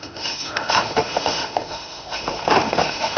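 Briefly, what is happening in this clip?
A large, stiff tan sheet being handled, flipped and bent by hand on a desk, rustling with a few sharp crackles and snaps at irregular moments.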